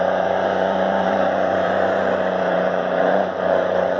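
Loaded logging truck's engine running steadily at an even pitch.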